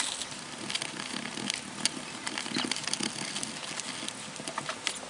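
Stiff paintbrush dry-brushing across a miniature's slate base: faint, irregular scratchy clicks and crackles.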